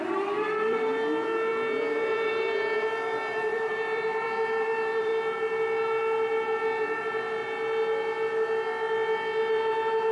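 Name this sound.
siren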